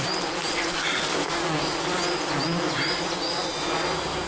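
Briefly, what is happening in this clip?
Flies buzzing over a bloody, rotting carcass.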